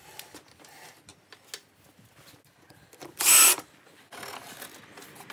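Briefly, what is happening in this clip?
A cordless drill runs in short bursts.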